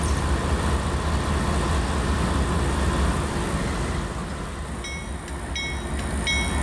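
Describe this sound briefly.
A consist of Norfolk Southern GE diesel locomotives, an AC44C6M and C44-9Ws, rumbling steadily past.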